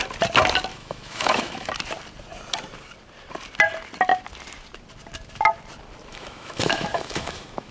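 Split firewood pieces dropped and laid onto a pile, dry wood knocking and clattering together in a string of sharp clacks, some with a short hollow ring, with rustling and footsteps on dry pine needles in between.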